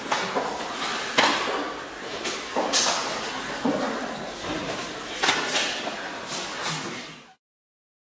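Several sharp smacks at irregular intervals, ringing in a large tiled hall, with shuffling and faint voices between them; the sound cuts off abruptly near the end.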